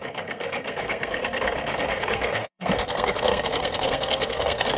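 Sewing machine running in a fast, steady run of stitches, sewing gota lace trim down onto a fabric strip. It cuts out abruptly for a moment about two and a half seconds in, then resumes.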